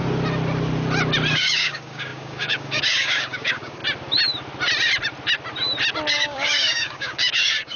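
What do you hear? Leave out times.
A flock of laughing gulls calling, many short, high, overlapping cries as they compete for thrown food.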